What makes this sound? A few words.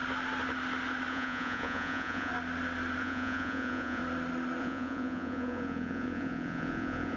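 propeller airplane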